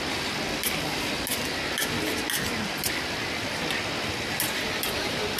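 Metal spatulas tapping and scraping on the steel cold plate of a rolled ice cream griddle, sharp ticks coming irregularly about once or twice a second, over a steady low hum.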